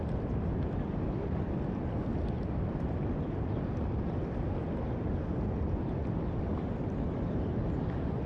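Steady low rushing noise of wind on the microphone and water, heard from a small boat out on the river.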